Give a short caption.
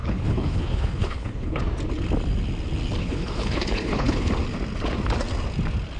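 Wind buffeting the camera microphone and mountain bike tyres rolling over a dusty dirt trail at speed, with frequent short rattles and knocks from the bike over bumps.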